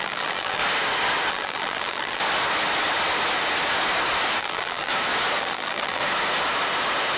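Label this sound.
hail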